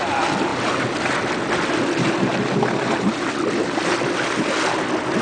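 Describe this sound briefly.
Steady wind on the microphone and water sloshing at a boat's side, with a low steady hum underneath.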